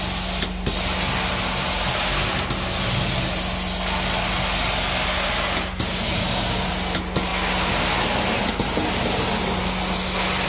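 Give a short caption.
Carpet-cleaning extraction wand hissing steadily as it sprays hot water into the carpet and vacuums it back up, over a steady machine hum.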